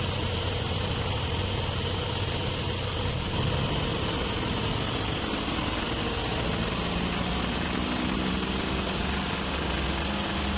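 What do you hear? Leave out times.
Sawmill band saw running and cutting lengthwise through a large trembesi (rain tree) log. A steady high whine sits over a lower machine hum whose pitch drifts slowly.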